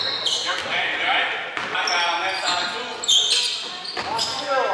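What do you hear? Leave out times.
Indoor basketball game: sneakers squeaking on the hardwood court in short high chirps, the ball bouncing, and players' shouts, all echoing in the gym.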